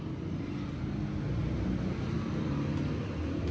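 Street traffic: motor vehicle engines running as a steady low rumble that grows slowly louder.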